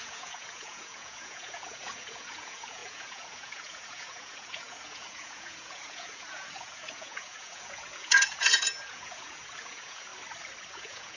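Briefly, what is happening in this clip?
Steady trickle of running water under a faint, steady high-pitched whine.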